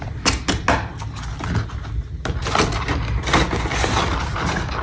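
Paper banknotes being handled and slid into a clear plastic pocket of a ring-binder cash envelope. There are two sharp clicks about half a second and a second in, then soft rustling of paper and plastic with small ticks.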